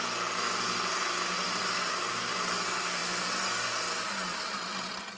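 Narrow belt sander running while the steel T-handle of a tap wrench is sanded against the belt, then switched off about three and a half seconds in and winding down to a stop.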